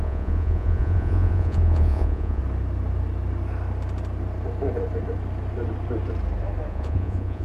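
The supercharged 2.0-litre Honda K20 four-cylinder engine of an Ariel Atom 3.5 running at low revs while the car moves slowly, heard from the open cockpit. It grows louder for about a second and a half, starting about half a second in, then settles to a steady low note.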